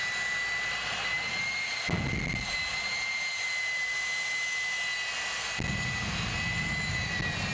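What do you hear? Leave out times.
Jet engine of a jet-powered semi truck running with a steady high whine.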